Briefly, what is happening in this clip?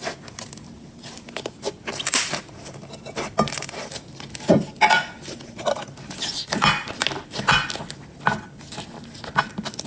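Slime being squeezed, folded and stretched by hand, giving sticky crackling pops and snaps.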